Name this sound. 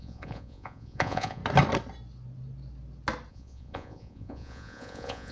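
kitchen tap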